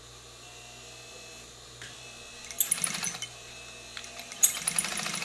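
Brother DB2-B755-150 industrial straight-stitch sewing machine stitching through fabric-backed vinyl in two short runs of rapid, even stitching, about two and a half seconds in and again near the end. A steady low hum sounds underneath.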